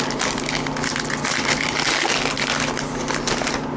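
Trading card pack packaging being torn open and crinkled in the hands as the cards are pulled out: irregular crackling and rustling that stops near the end.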